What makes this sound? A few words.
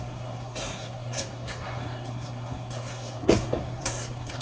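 eating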